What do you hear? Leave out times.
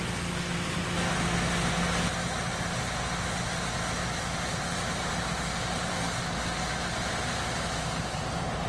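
Claas Lexion and Fendt combine harvesters at work harvesting rapeseed: a steady engine drone over a broad rushing noise.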